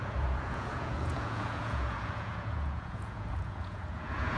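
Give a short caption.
Street traffic noise from passing cars.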